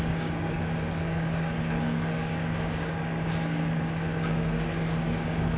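Mitsubishi passenger elevator car travelling upward, heard from inside the car: a steady low hum over running noise, with a couple of faint ticks a little past halfway.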